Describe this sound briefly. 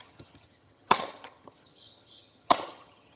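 An axe with a 3D-printed polycarbonate head chopping into logs on a chopping block.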